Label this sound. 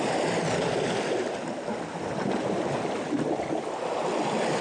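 sea waves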